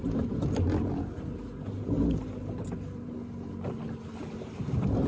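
Small fishing boat on rough water, with a steady low engine hum under water noise.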